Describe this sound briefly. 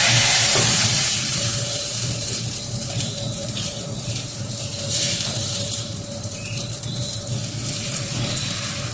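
Protein pancake batter sizzling as it is poured into a hot, oiled frying pan.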